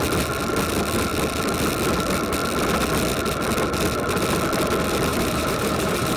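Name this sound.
engine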